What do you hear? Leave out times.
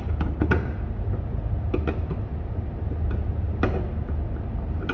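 Sharp metal clicks and small knocks as a portafilter, with no basket in it, is fitted and twisted in the group head of a La Pavoni Professional lever espresso machine to force a new group seal into place.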